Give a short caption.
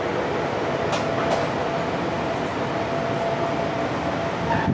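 Electric commuter train running into a station, heard from inside the car by the doors.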